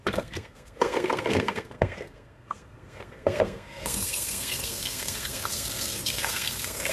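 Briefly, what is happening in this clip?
Irregular knocks and clatter of kitchen handling.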